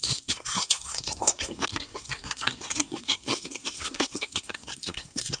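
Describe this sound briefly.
Close-miked crunching and chewing of crisp fried food with a crunchy red crumb coating, dense crisp crunches with every bite and chew.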